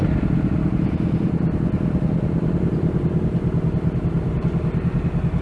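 Motorcycle engine idling steadily, with an even, rapid low pulsing.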